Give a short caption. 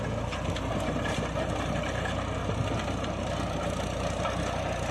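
New Holland 3600-2 tractor's three-cylinder diesel engine running steadily under load, turning a PTO-driven rotavator whose blades churn dry, hard soil, with scattered clicks through the steady churning.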